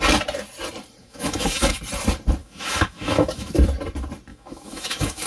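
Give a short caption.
A cardboard shipping box being opened by hand: packing tape ripped and cut.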